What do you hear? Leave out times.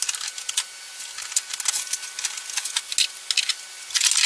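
Hands handling cables and 3D-printed plastic case parts while fitting a small server into its enclosure: faint, irregular clicks, scrapes and rustles.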